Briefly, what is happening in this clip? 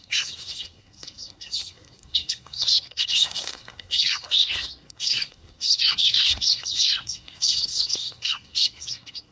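A flock of Eurasian tree sparrows chirping: many short, high chirps overlapping in busy bursts, with a few brief lulls.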